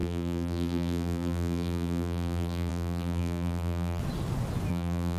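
Steady low ambient background noise with faint, scattered high chirps through it.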